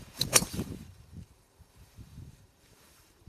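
A golf driver striking the ball from a tee: a sharp crack about three quarters of half a second in, amid the swish of the swing, followed by wind rumbling on the microphone.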